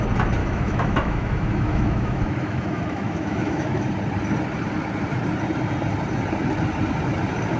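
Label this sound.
tractor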